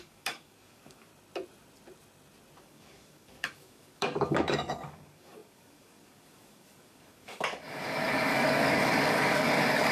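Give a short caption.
Metal clinks and knocks of tools and parts of a brass artillery fuse being worked in a steel bench vise.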